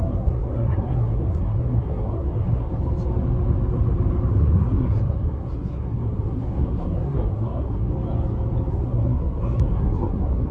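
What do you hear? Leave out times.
Bristol RELH coach with ECW body heard from inside the saloon while under way: its rear-mounted engine running steadily with a low rumble and a steady whine, over passengers chatting.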